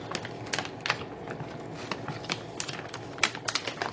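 Plastic candy bag being handled, crinkling in irregular sharp crackles, with a few louder ones near the end.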